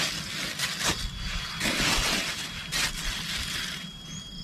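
Rustling, crackling handling noise close to the microphone in uneven surges, over a low wind rumble. A thin, steady high-pitched insect tone sets in about half a second in.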